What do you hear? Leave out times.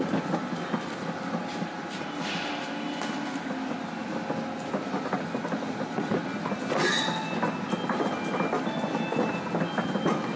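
Shopping trolley rolling over a concrete warehouse floor: a steady rattle and rumble, with a few sharp knocks.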